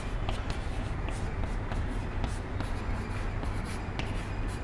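Chalk scratching and tapping on a chalkboard as words are written: a quick, irregular run of short strokes and taps, over a low steady hum.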